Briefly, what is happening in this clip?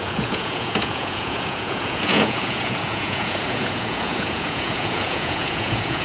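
Fast stream water rushing over rocks in a steady rush.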